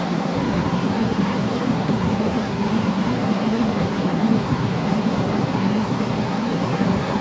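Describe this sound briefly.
Laguna Aflux 12 air filtration unit's fan running flat out: a loud, steady rush of air with a low hum underneath.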